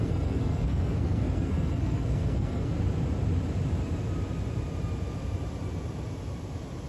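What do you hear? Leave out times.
Boeing 757-200's Rolls-Royce RB211 turbofan on a high-power ground run, a loud jet roar with a deep rumble and a thin whine.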